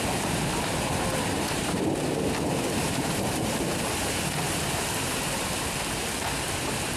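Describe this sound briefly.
Heavy thunderstorm: steady hiss of hard rain.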